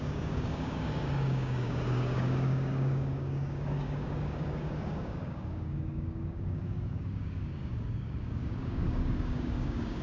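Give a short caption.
Loaded logging trucks passing one after another, their diesel engines pulling with a heavy low rumble and tyre noise.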